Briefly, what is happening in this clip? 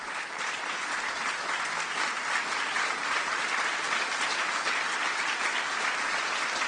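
Large seated audience applauding steadily, many hands clapping at once.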